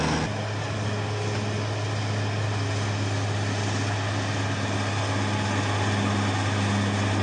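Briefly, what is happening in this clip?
Caterpillar D6R XL bulldozer's diesel engine running steadily while working.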